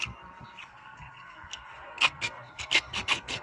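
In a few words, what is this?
saw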